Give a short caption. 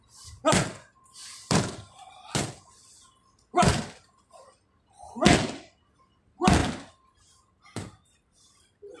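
Boxing-glove strikes landing on Muay Thai pads during pad work.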